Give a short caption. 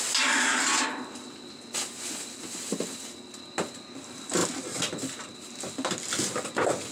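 Plastic film, bubble wrap and cardboard boxes being shifted and dug through by hand.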